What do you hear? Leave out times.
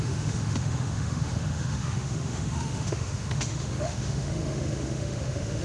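Steady low rumbling background noise.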